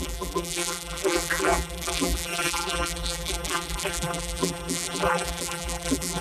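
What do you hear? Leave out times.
Handling noise as a motorcycle fuel tank is lowered onto the frame and settled in place: scattered light knocks, scrapes and clothing rustle.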